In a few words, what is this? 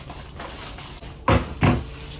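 disposable gloves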